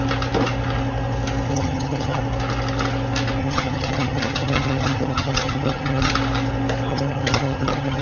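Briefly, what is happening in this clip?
Glaze being brushed onto chicken kabobs on a wire rack: faint, scattered light taps and clicks of the brush and skewers against the rack, over a steady low hum.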